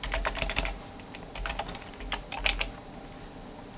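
Typing on a computer keyboard: runs of quick keystrokes with a short pause of about a second in the middle, over a faint low hum.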